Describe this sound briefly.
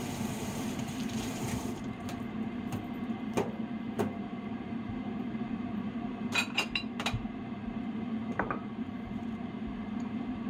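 Kitchen tap running into the sink while green onions are rinsed by hand.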